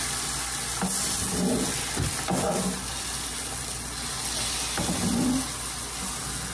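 Beaten eggs sizzling on a hot griddle as they are poured out of a bowl, a steady hiss broken by a few short knocks and scrapes of a spatula working the bowl and the griddle.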